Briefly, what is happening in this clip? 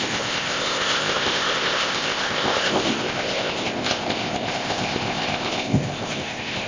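Foil-wrapped fish sizzling and crackling on a tray of molten lava rock, a dense, steady hiss as the fish's moisture boils off into steam and smoke.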